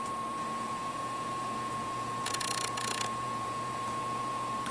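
Two short bursts of rapid mechanical ticking, about two and a half and three seconds in, over a steady hiss with a faint high hum; a single click near the end.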